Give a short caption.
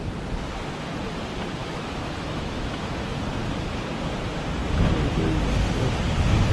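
Heavy ocean surf breaking against lava-rock cliffs.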